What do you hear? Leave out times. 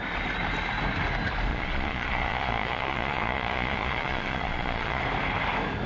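Electric mountain bike riding on packed snow: a steady high motor whine over tyre noise, with wind rumbling on the microphone.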